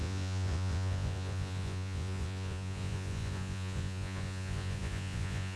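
A car that has just driven past rumbles away, fading over the first couple of seconds, leaving a steady low rumble.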